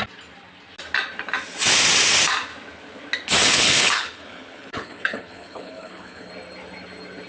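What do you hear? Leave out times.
Aluminium pressure cooker: metal clattering.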